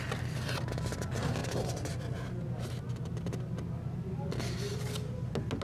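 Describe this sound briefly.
Paper greeting cards being drawn out of a store card rack, opened and slid back in: card stock and envelopes scraping and rustling in short, scattered bursts. A steady low hum runs underneath.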